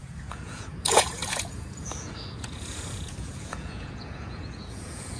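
A small bass splashing into pond water as it is released, about half a second in, over a steady low rumble of wind on the microphone.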